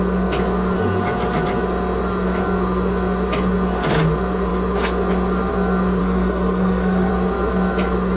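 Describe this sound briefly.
Sewing machine running steadily as it stitches a seam. A few sharper knocks break in.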